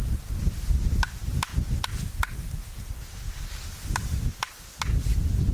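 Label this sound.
wooden mallet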